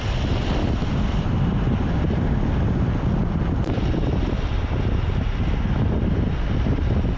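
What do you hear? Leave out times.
Steady road and engine noise from a moving vehicle, with wind rumbling on the microphone.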